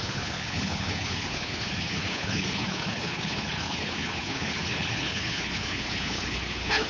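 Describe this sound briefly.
Road traffic passing.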